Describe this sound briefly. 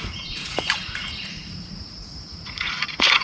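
Steady high-pitched drone of insects such as crickets.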